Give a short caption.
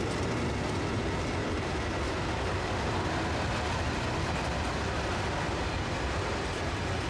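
A train running on the rails: a steady, loud rumble of wheels on track.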